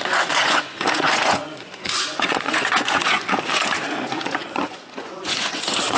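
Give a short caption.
Foil trading-card packs crinkling and rustling in irregular bursts as they are handled and pulled out of an opened cardboard box.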